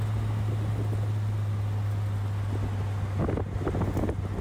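Loud, steady low drone of a vehicle with wind rushing over the microphone, a few harder gusts buffeting it between about three and a half and four seconds in.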